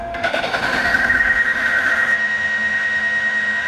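A benchtop friction-testing machine runs a wear test. Its electric motor spins a metal wheel against a metal test cylinder lubricated with 10W-30 engine oil, giving a steady mechanical whir. About half a second in it grows louder with a rubbing, grinding noise, and a thin steady high tone joins it.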